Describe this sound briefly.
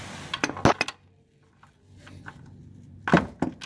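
Scattered sharp metallic clinks and knocks of a socket wrench being fitted to the oil pan drain plug.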